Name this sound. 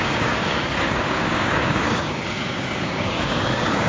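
gas torch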